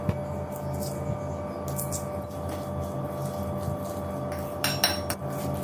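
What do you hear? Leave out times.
Steel spoon mixing a stiff mashed-potato and flour mixture in a bowl: scraping with irregular clinks and taps of the spoon against the bowl, over a steady hum.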